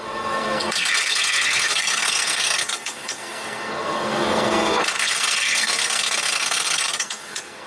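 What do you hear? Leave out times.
Excavator-mounted rock drill rig hammering into rock.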